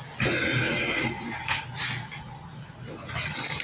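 Handling noise: a rustle and rub, two sharp clicks just before the middle, then rustling again near the end, as objects are moved about close to a microphone.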